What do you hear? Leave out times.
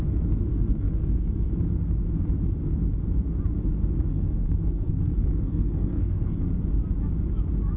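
Steady cabin noise inside a Boeing 737 airliner on final approach with flaps extended: a loud, even rumble of engines and airflow, heavy in the low end, that holds without change.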